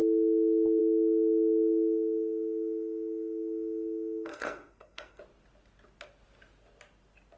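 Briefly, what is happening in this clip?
Steady telephone dial tone from the handset of a rotary telephone, left after the caller has hung up. It grows quieter as the handset is lowered from the ear.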